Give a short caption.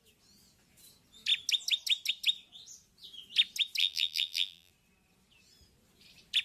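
Bar-winged prinia (ciblek) singing.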